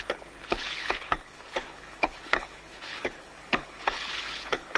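Hand hewing of sandstone: iron tools striking the rock in sharp, irregular blows, about two to three a second, with short stretches of hiss between them.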